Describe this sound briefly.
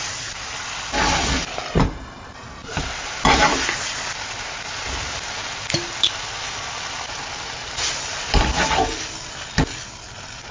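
Tomato sauce and fried tofu sizzling in a frying pan while a spatula stirs and scrapes through it, with several sharp knocks of the utensil against the pan.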